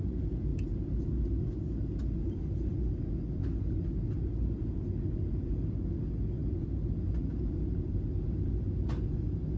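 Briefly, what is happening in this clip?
Steady low roar inside the cabin of a Boeing 737-800 in flight: engine and airflow noise heard from a window seat near the rear.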